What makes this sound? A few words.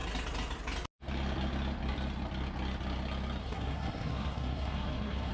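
tractor engine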